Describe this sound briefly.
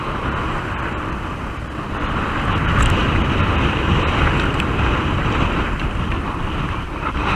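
Skis sliding downhill over packed, groomed snow.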